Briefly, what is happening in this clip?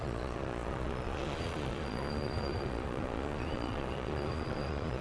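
Steady city traffic noise from the road beside the square, with faint thin squeals high above it.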